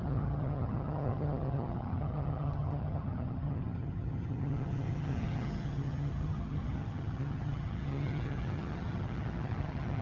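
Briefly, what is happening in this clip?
Street traffic: cars and motorbikes passing on a city road, a steady engine and tyre hum that grows louder as vehicles pass close.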